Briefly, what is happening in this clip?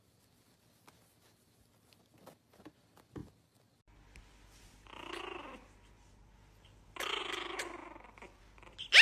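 Small white fluffy puppy growling in four or five short bouts.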